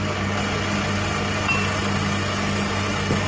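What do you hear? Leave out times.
A steady low machine hum.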